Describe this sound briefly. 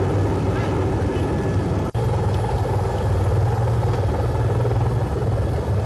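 Helicopter rotor and engine noise heard from inside the cabin.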